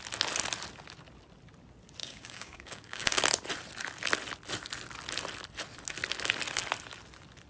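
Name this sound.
slime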